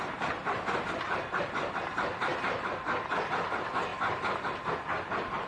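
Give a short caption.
Narrow-gauge steam train of the Durango & Silverton, hauled by Baldwin-built locomotive No. 482, rolling slowly past: the cars clatter over the rail joints in a steady rapid rhythm.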